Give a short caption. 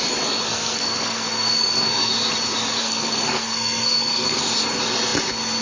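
Vacuum cleaner running steadily over carpet through its hose wand, with a steady high motor whine.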